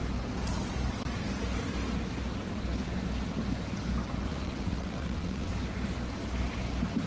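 Free-flowing hot-spring water pouring into a round stone basin and spilling over, a steady splashing rush with a couple of louder splashes near the end.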